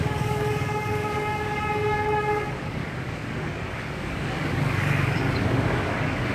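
A vehicle horn sounds one long, steady note for about two seconds, starting just under half a second in, over the steady low rumble of street traffic.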